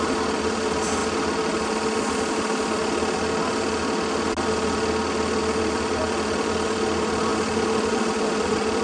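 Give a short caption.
A machine running with a steady hum and whir, unchanging in pitch and level throughout.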